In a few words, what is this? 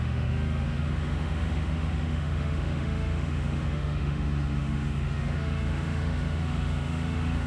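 UTV engine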